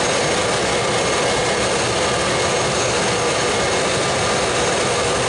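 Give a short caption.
Cessna 208B Grand Caravan's single PT6A turboprop engine and propeller running steadily at taxi power, heard from inside the cockpit: an even roar with a steady hum and whine over it.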